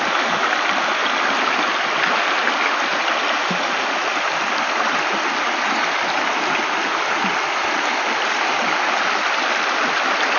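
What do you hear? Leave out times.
Shallow rocky river flowing over and around boulders, a steady rushing and babbling of water over small rapids.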